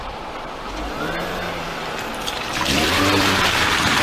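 A MINI hatchback drives into a shallow flooded ford: its engine note is joined by the hiss and rush of water thrown up by the tyres, which swells over the second half. A single sharp smack near the end is the loudest moment.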